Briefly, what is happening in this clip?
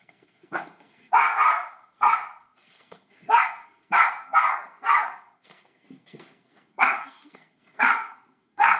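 Miniature Pinscher barking excitedly at a light-up toy car.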